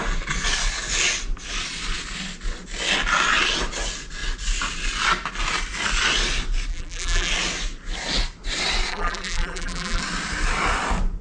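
A stick of charcoal scratching across a large sheet of paper in a series of drawing strokes, each lasting a second or two, with short breaks between them.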